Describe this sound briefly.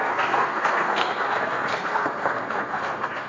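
Audience applauding.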